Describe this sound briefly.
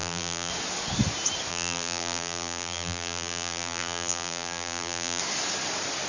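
Open-air hillside ambience.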